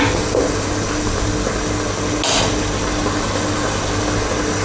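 A faint steady hum, with a few light knocks of a wooden spatula against the cooking pot; the sharpest knock comes about two and a half seconds in.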